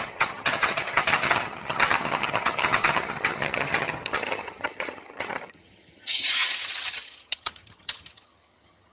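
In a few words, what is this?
marble run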